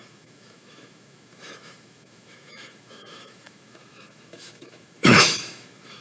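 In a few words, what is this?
cough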